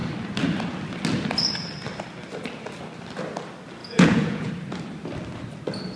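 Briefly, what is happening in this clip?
Basketball game on a hardwood gym floor: a ball being dribbled and bounced, sneakers squeaking, and players calling out in a large echoing hall.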